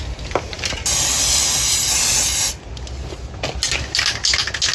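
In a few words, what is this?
spray can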